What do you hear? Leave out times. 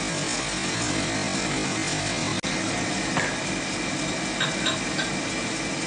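Metal-spinning lathe running steadily, turning a silver blank on its mandrel while a hand-held spinning bar presses the metal into shape: a low, even whirr.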